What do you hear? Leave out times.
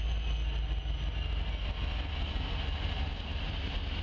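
Norfolk Southern coal train passing close, led by an EMD SD70ACe and a GE ES44AC diesel-electric locomotive.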